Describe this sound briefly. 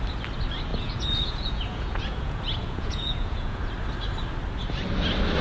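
City street ambience with a steady traffic rumble.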